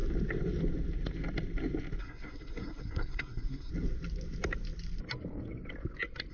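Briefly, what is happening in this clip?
Underwater sound picked up by a diver's action camera: a steady rumble of moving water against the housing as the freediver swims upward holding a crayfish.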